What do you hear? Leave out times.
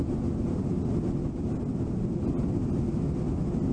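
Steady low rushing of the Brooks River's fast-flowing water, with no separate events standing out.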